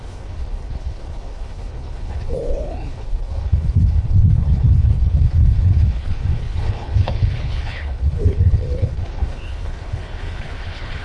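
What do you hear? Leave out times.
Large radio-controlled airplane coming in low on its landing approach: its motor grows louder with a sweeping, rising sound as it nears, and falls in pitch as it passes close.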